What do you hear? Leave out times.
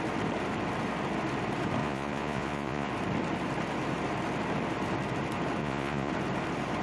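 Steady drone of a big-rig truck's engine and tyres hissing on rain-wet pavement, heard inside the cab.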